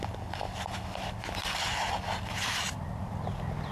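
Footsteps crunching and crackling through dry leaf litter and brush, with scattered snaps of twigs, stopping abruptly about three seconds in.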